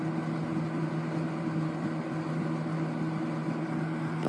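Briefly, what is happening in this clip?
1960s Eskimo 12-inch box fan running steadily on high speed: an even hum with a rush of air.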